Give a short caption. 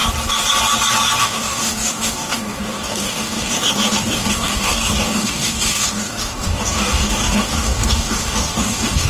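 Tap water running and splashing into a sink.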